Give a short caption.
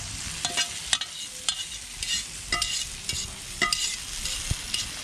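Brown stew chicken sizzling in a metal frying pan over a wood fire, with sharp ringing clinks and scrapes of a metal fork against the pot and pan as ackee is scraped in and stirred.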